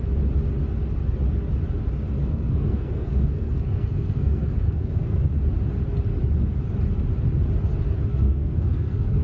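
Small mountain river flowing: a steady, low rush of water.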